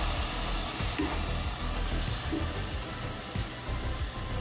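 Thin lemon slices sizzling in hot oil in a stainless steel sauté pan, as they start to brown. A couple of light taps of the tongs against the pan, about a second in and again a little later.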